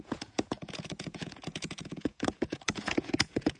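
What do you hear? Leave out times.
Fast typing on a phone held close to the microphone: rapid runs of tapping clicks in several bursts with short pauses between them.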